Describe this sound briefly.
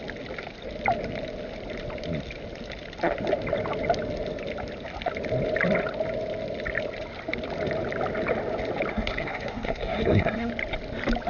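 Muffled underwater water noise, an uneven dull rushing with scattered sharp clicks and pops.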